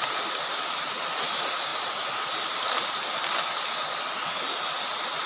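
Steady rush of a fast-flowing river, with a faint thin high tone running through it.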